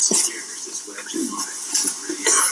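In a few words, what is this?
cough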